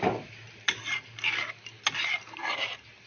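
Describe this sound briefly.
A steel ladle stirring and scraping thick masala gravy with pieces of pointed gourd in a pan, with repeated metal clinks against the pan over a steady sizzle. This is the gravy being worked in right after water has been added to the fried masala.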